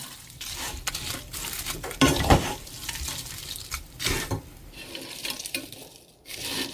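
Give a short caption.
Crisp fried dried peppers (gochu-bugak) rattling and scraping against a nonstick frying pan as they are tossed with a wooden spatula, in irregular dry clatters. The rattle is the sign that the coated peppers have fried crisp.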